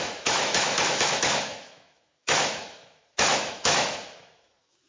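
SKS semi-automatic rifle (7.62×39mm) with a cut-down, threaded barrel being fired: a quick run of shots in the first second and a half, then three more single shots in the middle, each followed by a ringing tail.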